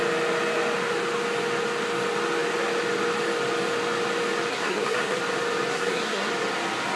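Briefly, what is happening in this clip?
Shop dust collector running steadily, a constant rush of air with a steady hum, drawing suction through the clear flexible hose to the CNC router's dust shoe.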